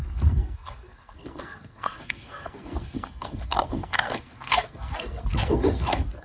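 Dog chewing and crunching biscuits: a run of short, crisp crunches, coming thicker in the second half.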